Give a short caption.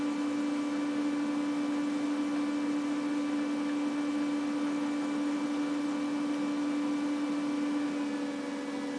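A steady electrical hum.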